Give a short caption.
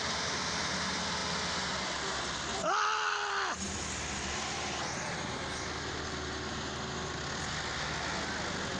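Two tractors' diesel engines running hard under full load in a tug-of-war, their rear tyres spinning in loose dirt.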